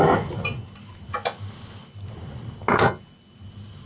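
A short rustle, then a few sharp clicks of handling on the workbench, the loudest single click about three seconds in.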